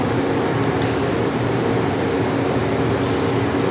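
Steady low hiss of room tone, with no other distinct sound.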